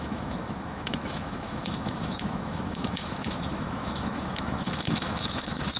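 Metal tags on a small dog's collar jingling and clinking as it plays with a pinecone on the ground. Scattered single clicks come first, then a burst of rapid jingling about four and a half seconds in.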